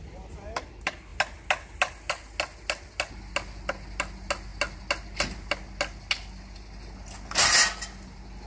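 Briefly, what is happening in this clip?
Hammer driving nails to fix a wooden birdhouse to a tree trunk.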